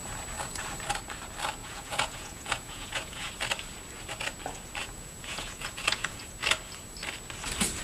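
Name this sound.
scissors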